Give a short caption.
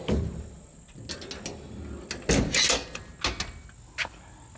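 Metal compartment doors on a service truck's utility bed being handled: scattered clunks and latch clicks in several clusters as doors are opened and shut. A steady high insect chirring runs underneath.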